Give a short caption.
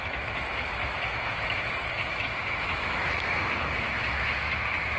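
Cat D6N crawler dozer working under load: its ACERT diesel engine runs steadily beneath the clatter of its steel tracks.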